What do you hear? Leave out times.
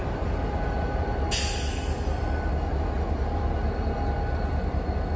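Union Pacific GP60 and GP40-2 diesel locomotives passing close at low speed, their EMD turbocharged V16 two-stroke engines running with a steady low rumble that grows slowly louder. Thin squealing from the wheels runs through it, with two brief hisses.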